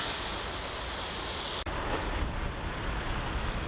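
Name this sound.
truck engine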